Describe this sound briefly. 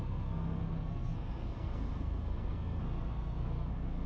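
Semi truck's diesel engine running steadily at low speed, a constant low drone heard from inside the cab as the truck rolls slowly along.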